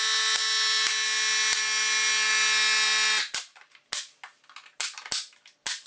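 A steady motor hum with a buzzing tone that cuts off abruptly about three seconds in. Sharp clicks and knocks sound under it, and several more follow after it stops, as crown molding is pressed and nailed into place.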